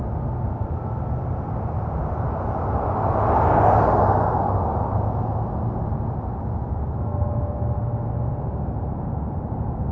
Rose Garden, Allentown, PA, USA - Bells in between Parkway and Chew along Ott
This recording was recorded around 9:00 AM. There was a lot of automobile traffic and I recorded it with a Sony.
5 December 2014